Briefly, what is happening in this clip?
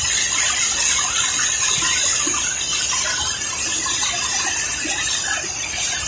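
Pond fountain.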